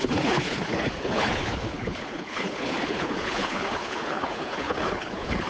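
Shallow mountain stream rushing over stones in a riffle, a steady wash of water, with low rumble of wind on the microphone during the first couple of seconds.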